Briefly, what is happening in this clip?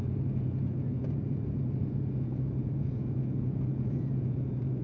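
Steady drone of an airliner in cruise heard from inside the passenger cabin: a loud, even engine hum at a constant low pitch over a wash of rushing air noise.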